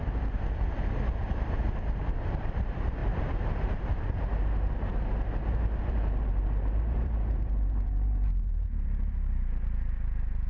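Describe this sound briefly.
Wind and road rush over a roof-mounted action camera on an Audi TT-S on the move.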